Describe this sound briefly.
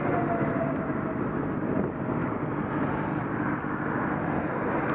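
Steady wind rush and tyre noise on a motorcycle rolling along a road while it is towed by another motorcycle, with that motorcycle's engine running close by.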